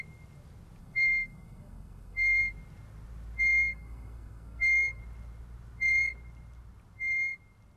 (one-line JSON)
{"title": "Lithuania, Sudeikiai, pontoon footbridge", "date": "2012-07-31 13:40:00", "description": "swinging-singing pontoon footbridge", "latitude": "55.58", "longitude": "25.71", "altitude": "141", "timezone": "Europe/Vilnius"}